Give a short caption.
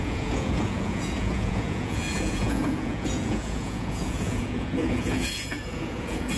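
Avanti West Coast Class 390 Pendolino electric train passing slowly close by. Its wheels rumble and clatter over the rail joints and pointwork, with a few short, sharp wheel squeals scattered through.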